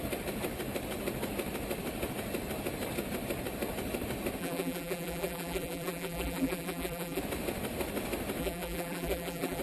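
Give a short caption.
110 hp Case steam traction engine running steadily with a rapid, even exhaust beat from its stack, working against a belt brake.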